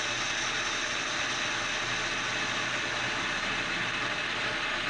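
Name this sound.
lathe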